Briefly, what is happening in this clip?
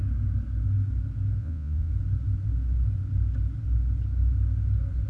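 Steady low rumble of a car driving at low town speed, heard from inside the cabin: engine and tyre noise on the road.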